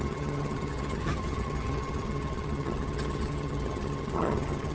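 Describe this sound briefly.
Tractor diesel engine running steadily at low speed while it pushes a combine header trailer, with a few sharp metallic clanks from the trailer and ramps.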